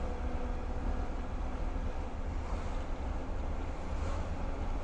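Volvo FH12 480 truck's diesel engine running steadily under way, a low steady drone mixed with road and wind noise as heard inside the cab.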